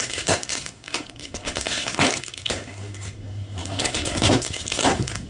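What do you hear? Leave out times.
Plastic wrappers of Panini trading-card packets crinkling as they are peeled off a multipack's cardboard backing and handled.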